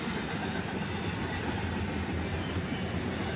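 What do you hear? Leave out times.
Double-stack intermodal well cars rolling past, their steel wheels rumbling and clattering steadily on the rails.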